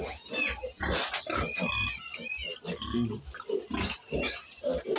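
Pigs, a sow and her piglets, grunting in short repeated calls, about two a second, with a higher, wavering squeal about one and a half seconds in.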